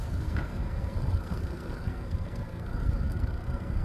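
Low, uneven rumble aboard a slow-moving fishing boat, with a faint steady high whine joining about one and a half seconds in.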